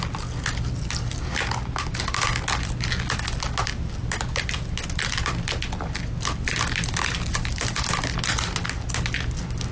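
Glued-on rhinestones being picked and peeled off skin with fingernails: a dense, irregular run of small crackles and clicks, like crinkling.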